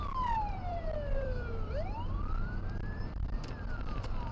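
Police car siren wailing, sliding slowly down and up in pitch about every two seconds, over the steady low rumble of the car's engine and tyres at highway speed.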